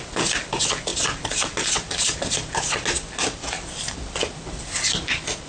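A deck of Light Seer's Tarot cards being shuffled hand to hand: a quick, irregular run of soft card slaps and flicks that thins out near the end.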